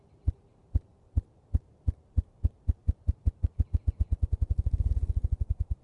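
Ruffed grouse drumming, the male's wing-beat display: low thumps about two a second that speed up steadily into a rapid whir around four to five seconds in, then stop.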